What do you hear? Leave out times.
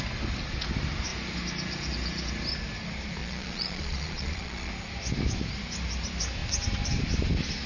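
A steady low engine hum.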